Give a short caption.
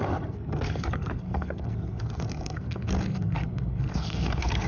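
Cardboard box and its foam insert being handled: flaps folding open, cardboard scraping and rubbing, with scattered taps and knocks.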